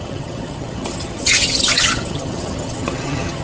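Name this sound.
pouring liquid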